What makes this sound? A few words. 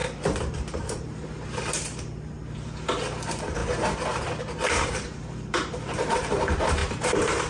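hand tool scraping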